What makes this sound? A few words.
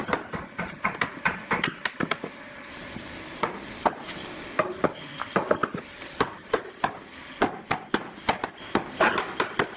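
hammer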